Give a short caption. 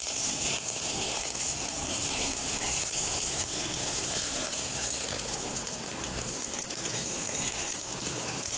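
Stick-welding arc crackling and hissing as the electrode runs on a pipe elbow joint.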